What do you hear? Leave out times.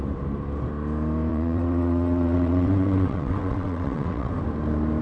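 BMW R1200GS boxer-twin engine accelerating through the gears, its pitch climbing in steps.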